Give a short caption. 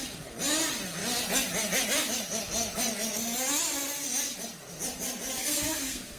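Small glow-fuel (nitro) engine of a Kyosho FO-XX GP RC car being driven around, its pitch rising and falling with the throttle.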